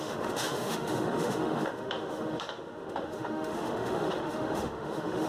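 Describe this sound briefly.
A sheet of craft paper being folded and handled: steady rustling with scattered sharp crackles.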